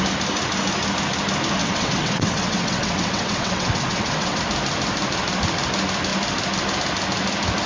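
Steady low hum and hiss with a fast, even pulsing, broken once by a single sharp click about two and a half seconds in.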